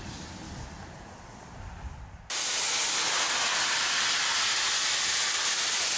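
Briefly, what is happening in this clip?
Freight train tank cars rolling past on the rails with a low rumble, easing off.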